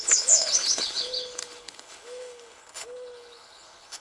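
Owl hooting: one hoot that lifts in pitch and falls back over the first second, then three shorter, even hoots. A small bird's quick trill steps down in pitch over the first second and a half.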